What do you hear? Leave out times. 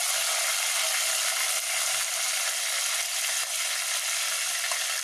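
Sliced onions frying in hot ghee with whole spices, a steady sizzling hiss.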